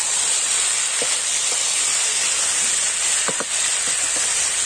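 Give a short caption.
Spiced potatoes and gourd frying in a steel wok with a steady sizzle, scattered clicks from a wooden spatula stirring against the pan.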